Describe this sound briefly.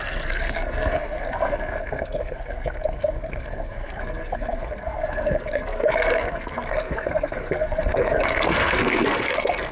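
Muffled underwater sound picked up by a GoPro in its housing: water rushing and gurgling around the camera, swelling and easing as it is moved, with bubbly splashes and a faint steady hum underneath.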